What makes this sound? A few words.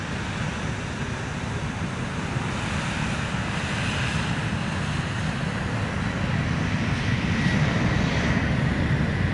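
jet engine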